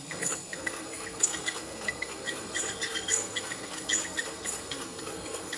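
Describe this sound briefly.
Industrial sewing machine with a roller presser foot stitching a leather boot upper.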